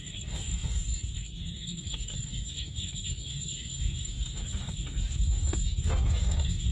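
Hands digging and scooping in wet mud and shallow water: small splashes, squelches and knocks, with a louder stretch of low sloshing a bit over halfway through. A steady, finely pulsing high-pitched chirring drone carries on behind.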